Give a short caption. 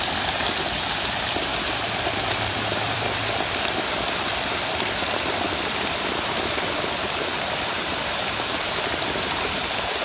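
Fountain jets spraying and splashing into a pool: a steady rush of falling water.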